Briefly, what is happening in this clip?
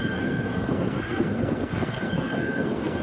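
Jet engines of a rear-engined airliner taxiing: a steady rumble with a high turbine whine held on one pitch.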